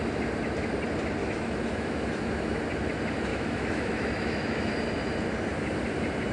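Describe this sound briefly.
Irish Rail 071 class diesel-electric locomotive, with its EMD 12-645 two-stroke V12 diesel, running light and approaching at low speed. Its engine gives a steady, continuous running sound.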